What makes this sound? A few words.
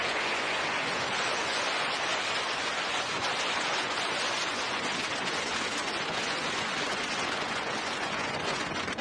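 wind noise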